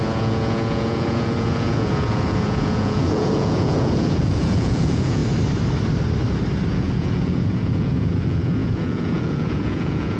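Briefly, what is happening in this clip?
Sportbike engine at speed on a race track, heard onboard, its pitch rising and falling again and again as the rider works the throttle, over a steady rush of wind noise.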